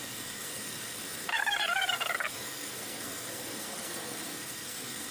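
TIG welding arc on thin-wall stainless pipe, running with a steady hiss. About one and a half seconds in, a wavering high-pitched tone sounds for about a second.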